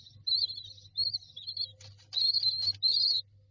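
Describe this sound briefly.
Common myna nestlings begging for food with rapid, high-pitched chirping that goes on almost without pause.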